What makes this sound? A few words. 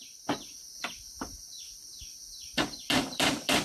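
hammering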